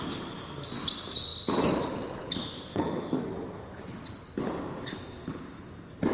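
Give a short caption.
Tennis rally on an indoor hard court.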